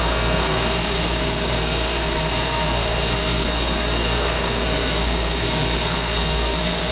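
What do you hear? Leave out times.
Microwave oven transformer driven by a PWM circuit, giving a steady electrical hum with a thin whine of several fixed tones while its primary is pulsed from a 12-volt battery.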